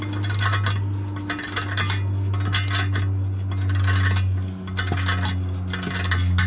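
Ratchet wrench clicking in short runs about once a second as it is worked back and forth, turning the nut of a threaded bearing press that draws a new wheel bearing into a rear hub knuckle. A steady low hum runs underneath.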